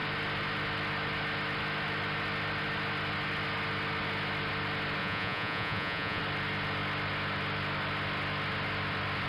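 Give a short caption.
Motorcycle engine running at a steady cruising speed, its drone holding one pitch throughout, with a constant rush of wind and road noise over it.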